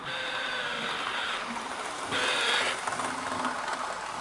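Model train running on the layout's track, its small electric motor whirring, starting up just after the beginning and growing louder for a moment about halfway through.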